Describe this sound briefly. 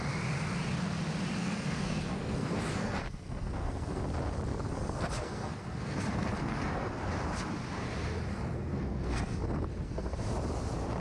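Skydiving freefall wind rushing over a GoPro camera's microphone: a loud, steady buffeting of air.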